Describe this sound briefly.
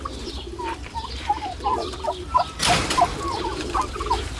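Domestic turkeys calling: a long string of short, high calls.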